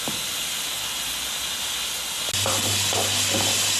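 A metal spoon stirring thick, cooking polenta in a metal pot, with a few light scrapes and knocks over a steady hiss. A low hum joins a little past halfway.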